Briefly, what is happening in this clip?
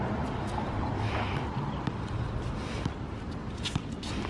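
Basketball bouncing on a hard outdoor court.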